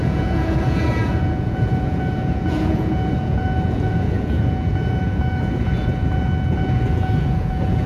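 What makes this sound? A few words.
train horn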